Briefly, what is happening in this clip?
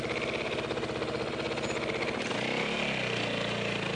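Dirt bike engine running at low revs.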